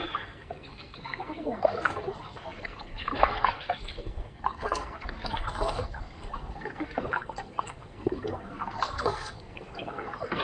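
Kayak paddle blades dipping into calm river water, with water trickling off them, a stroke about every second and a half.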